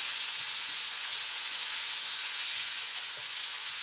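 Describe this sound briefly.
Sliced portobello mushrooms and onions sizzling in hot oil in a cast-iron skillet, a steady hiss, while a spatula stirs them.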